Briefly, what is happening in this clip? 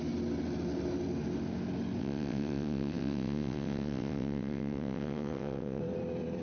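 Motorcycle engines running in street traffic.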